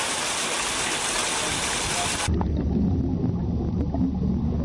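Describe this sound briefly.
Underwater recording noise: a steady hiss with scattered faint crackles.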